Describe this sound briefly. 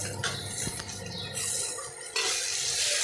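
Metal spatula scraping and knocking in a frying pan while a vegetable-and-egg omelette fries in oil.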